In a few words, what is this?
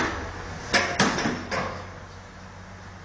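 knock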